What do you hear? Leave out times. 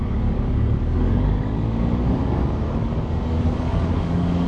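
Motorcycle engine running under way with wind rush on the microphone, its pitch easing off and building again through the hairpin bends.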